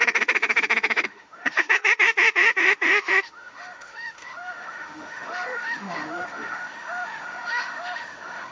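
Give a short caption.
A large flock of waterfowl calling, with many overlapping goose-like honks running on throughout. Four louder, closer bursts of fast chattering calls stand out.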